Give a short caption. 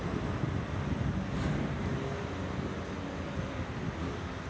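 Diesel engine of a semi tractor hauling B-train double container trailers, running as the rig rolls slowly toward the gate.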